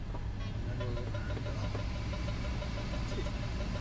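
Steady low rumble of airflow over a glider's canopy heard inside the cockpit, with an audio variometer beeping quickly and evenly at one pitch from about a second in.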